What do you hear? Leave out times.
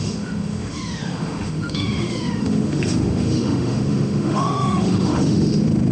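Kitten meowing over and over.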